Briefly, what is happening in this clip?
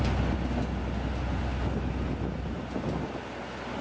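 Diesel engine and hydraulics of a Vactor 2100 combination sewer truck running steadily as the debris tank is tilted up to dump.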